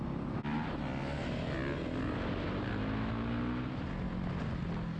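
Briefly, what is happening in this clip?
Kawasaki KX450 four-stroke dirt bike and other dirt bikes running and revving on the street, loud, the engine pitch rising and falling again and again as the riders work the throttle.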